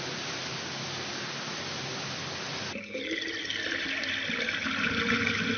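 Water pouring from two taps into a plastic bucket, a steady rushing splash. About two and a half seconds in this changes to water draining down a plughole in a swirl, a gurgling rush with a faint whistling tone that sinks slowly in pitch.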